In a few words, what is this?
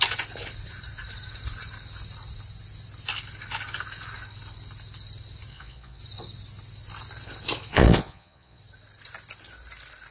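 insects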